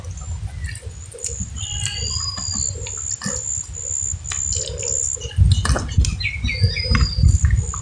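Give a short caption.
Wet squelching and dripping of mud and water as a hand digs into a waterlogged hole. Over it a dove coos in short series of three or four notes several times, and small birds chirp.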